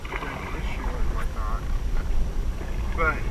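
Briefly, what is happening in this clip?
Indistinct voices of people talking in an inflatable raft, over a steady low wind rumble on the microphone.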